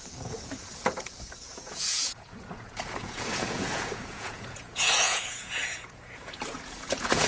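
Scuba divers in drysuits going off the side of a boat and hitting the water with splashes: a brief one about one and a half seconds in, a loud one about four and a half seconds in, and another near the end. Under them is a steady hiss of wind and water.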